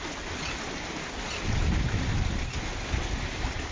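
Heavy rain falling steadily, with rainwater pouring off the roof and splashing into a plastic water tank. A brief low rumble rises about two seconds in.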